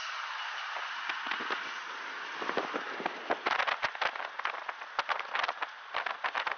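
Road and wind noise inside a moving car pacing a freight train: a steady hiss that, about two and a half seconds in, breaks into a rapid, irregular crackle.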